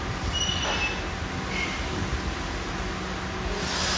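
Smith machine bar sliding in its guide rails during an incline bench press, with a few brief high squeaks in the first two seconds over a steady low gym hum. There is a short hiss near the end.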